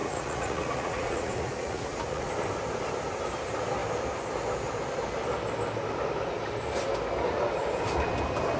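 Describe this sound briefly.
Steady rolling rumble and hiss of an aerial skyride gondola travelling along its cable, heard from inside the car.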